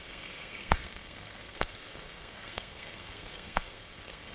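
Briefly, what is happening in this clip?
Keys rattling and a lock clicking.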